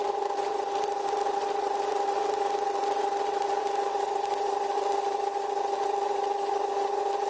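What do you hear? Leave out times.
Metal lathe running with a steady whine.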